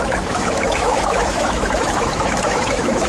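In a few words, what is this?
water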